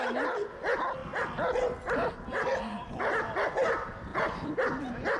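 Dog barking and yelping in quick repeated calls, about two or three a second.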